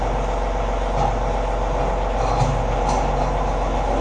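John Deere tractor engine idling steadily, with a few light metal clinks as the pallet forks' spreader bar is handled on the floor.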